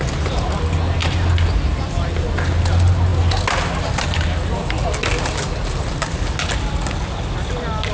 Wanhua, Taipei - Skateboard
A group of young people are skateboarding, Zoom H4n+AKG -C1000s